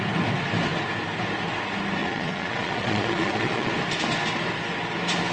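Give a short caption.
Several electric cooling fans running in the room: a steady whirring hum.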